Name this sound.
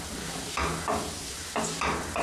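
stirring pan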